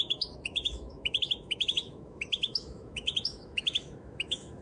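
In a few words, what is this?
goldfinch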